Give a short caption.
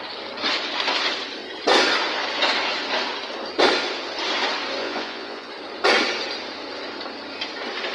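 Tracked excavator working demolition rubble.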